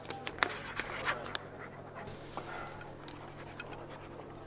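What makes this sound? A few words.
pen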